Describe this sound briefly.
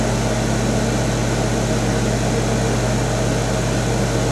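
1975 Amana Radarange RR-6W microwave oven running on defrost with its magnetron cycled off: a steady electrical hum and fan noise.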